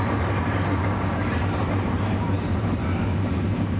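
Electric guitar run through a large board of effects pedals, playing a loud, steady dark-ambient drone with a strong low hum.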